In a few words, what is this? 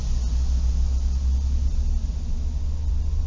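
van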